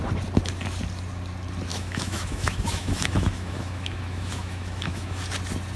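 Small dog digging and nosing into a bed comforter: irregular soft scratches, rustles and clicks of paws and snout on the fabric, busiest near the start and again around the middle.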